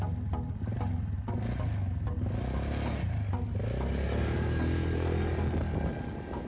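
Engine of a small youth quad bike running steadily, then rising and falling in pitch as it pulls away across the sand.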